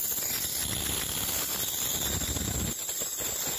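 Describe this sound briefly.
Pégas fine-cut band saw running and slicing a thin piece off a block of wood.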